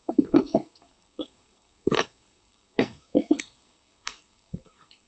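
Glossy, fluffy slime being handled with the fingers, giving scattered, irregular soft clicks and small pops.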